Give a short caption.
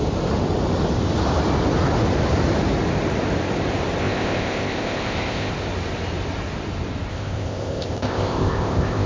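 Ocean surf breaking and washing up on a sandy beach.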